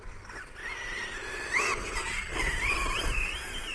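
Brushless electric motor of an XLF F11A 1/10 RC off-road truck whining, its pitch rising and falling as the throttle is worked while it drives through tall grass.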